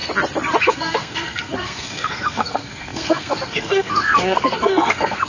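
A flock of chickens clucking as they feed: many short, scattered calls overlapping one another.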